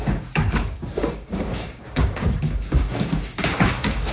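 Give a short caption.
Dogs playing rough on a wooden floor: quick thumps and scrabbling of paws, with a few high squeaks.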